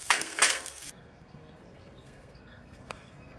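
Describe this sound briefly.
Food sizzling as it fries.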